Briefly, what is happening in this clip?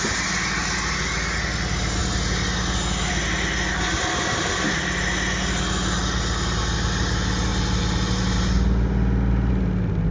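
Brinkmann Estrich Boy 450 screed pump running: a steady engine drone under a strong hiss.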